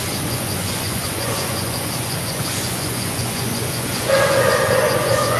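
Steady high-pitched chorus of insects with a fast, even pulsing trill. A louder drawn-out call with several pitches joins about four seconds in and lasts to the end.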